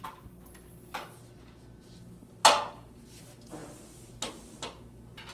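Retractable banner stand's support poles being handled and fitted into the base: a string of sharp clicks and knocks, about seven in all, with one much louder knock about two and a half seconds in.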